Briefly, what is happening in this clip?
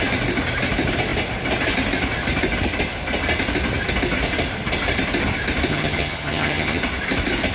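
Passenger train coaches rolling past at speed, their wheels clattering in a steady clickety-clack over the rail joints above a constant rolling rumble.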